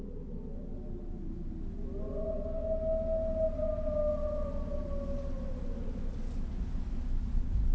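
Ambient soundtrack drone: a low rumble swelling steadily in volume, with one long tone that slides up about one and a half seconds in, holds for a few seconds and fades away.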